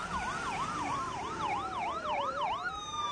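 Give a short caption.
Emergency vehicle sirens wailing, loud.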